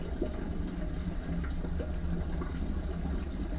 Kimbartiškė, Lithuania. at small dam
some small dam. omni mics placed on the waterline...deep lows comes from the road.